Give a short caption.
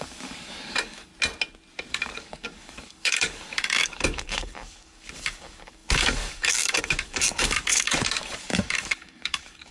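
Small metal hand tools working the parking brake cable adjusting nuts at the handbrake lever of a BMW E21.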